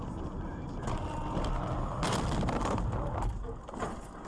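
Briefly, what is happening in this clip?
Car collision heard from inside the car: road noise.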